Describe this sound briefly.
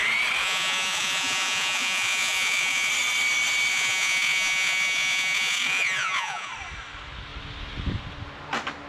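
Cordless circular saw cutting through 3/4 inch plywood.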